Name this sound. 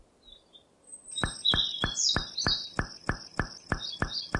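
pebbles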